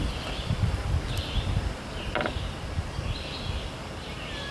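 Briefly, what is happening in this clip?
Outdoor ambience with repeated high chirping, and a few sharp clicks and soft knocks from the small metal parts of a two-stroke weed trimmer carburetor being handled and taken apart.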